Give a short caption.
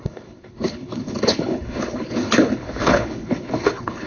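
Cardboard box and paper packing being opened and handled: tearing, crinkling and scattered rustles.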